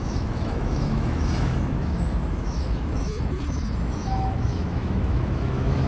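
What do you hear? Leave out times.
City street ambience.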